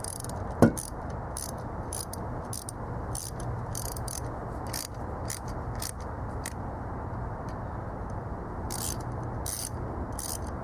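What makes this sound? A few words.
metal tools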